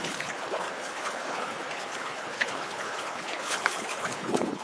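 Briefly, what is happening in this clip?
Choppy water lapping and splashing below a pier, with wind buffeting the microphone and a few small clicks.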